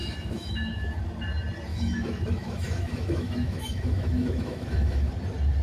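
Light engine move of BNSF and Watco diesel locomotives rolling past: a deep, steady diesel rumble that grows louder about five seconds in as the Watco unit comes by. Thin high metallic tones ring in the first two seconds.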